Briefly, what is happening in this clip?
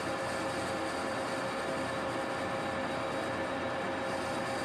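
Axelson engine lathe running under power with its spindle turning: a steady mechanical drone with a strong, constant tone.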